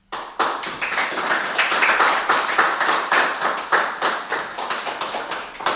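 A small group of people clapping, starting suddenly just after the start and slowly dying away near the end.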